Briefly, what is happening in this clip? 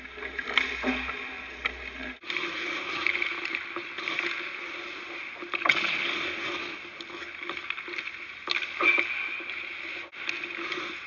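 Hockey skate blades scraping and carving on rink ice, broken by several sharp cracks of stick striking puck and pucks hitting the boards.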